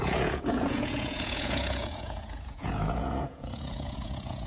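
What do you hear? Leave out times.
Big cat roaring again and again.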